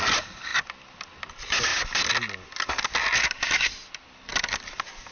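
Loud rustling and bumping handling noise, as of the microphone being rubbed and knocked by clothing or hands, coming in four bursts of scratchy noise with clicks.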